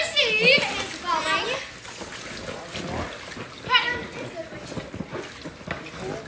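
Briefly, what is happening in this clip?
Children shouting and squealing in a swimming pool, with water splashing.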